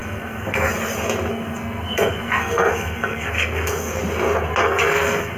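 Spatula stirring and scraping in a kadai as semolina is stirred into simmering water, with several sharp knocks of the spatula against the pan.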